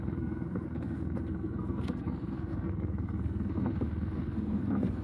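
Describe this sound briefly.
Small boat's outboard motor running steadily at low speed.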